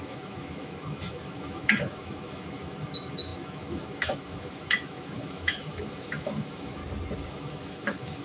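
Wooden spatula scraping and tapping against a nonstick pot while stirring diced onions, sharp irregular knocks about once a second over a faint steady hiss.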